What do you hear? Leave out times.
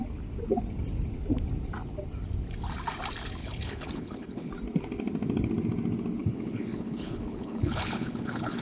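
Shallow river water splashing and sloshing as someone wades and handles a fishing net, with a few louder splashes.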